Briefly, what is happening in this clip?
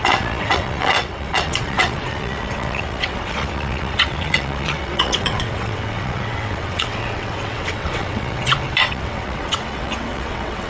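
Sharp clinks and taps of a spoon and dishes on a ceramic plate during a meal.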